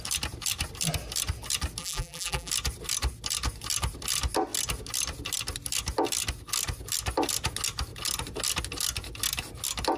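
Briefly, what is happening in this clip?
A socket ratchet clicking as it is worked in short strokes to turn a bolt.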